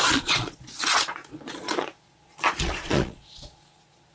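Paper being handled on a craft table: four short rustles and crinkles spread over a few seconds.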